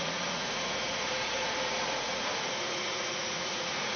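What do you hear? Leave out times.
M7130 hydraulic surface grinder running, its 12-inch abrasive wheel grinding a flat steel workpiece as the table traverses beneath it: a steady grinding hiss over the machine's hum.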